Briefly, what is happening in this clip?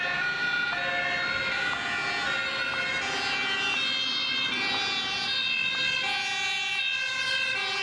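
Dutch fire-brigade two-tone sirens alternating high and low notes, two of them overlapping out of step, as fire vehicles respond with priority.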